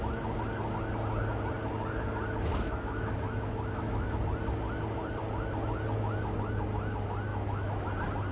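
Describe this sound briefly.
Emergency vehicle sirens on a fast, rapidly repeating yelp, over a steady low engine drone.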